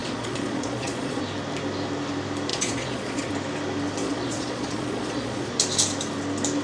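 Pork mince being forced from a vertical piston sausage stuffer into a collagen casing, packed tight: a few short wet squishing crackles about two seconds in and again near the end, over a steady low hum.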